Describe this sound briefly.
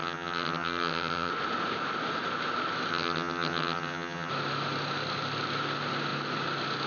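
Heavy-duty industrial sewing machine running steadily while stitching a woven polypropylene bulk bag, among the constant whir of factory machinery.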